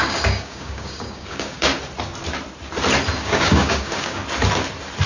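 Kittens playing around a fabric play tunnel: scattered scrabbling of paws and claws, rustling and light knocks, coming irregularly about once a second.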